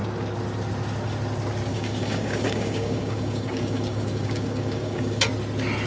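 Water running and splashing out of a cementing pump truck's opened drain valves, over a steady low hum, with one sharp click about five and a half seconds in as another drain valve is opened.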